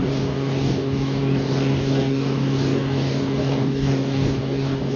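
Motorboat engine running at a steady speed, a constant low hum, with wind and water rushing past the boat.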